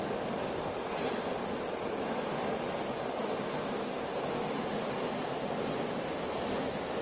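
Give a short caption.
Class 66 diesel-electric freight locomotive.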